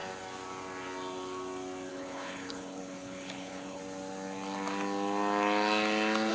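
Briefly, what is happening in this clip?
Radio-controlled aerobatic model airplane's motor and propeller droning overhead in flight.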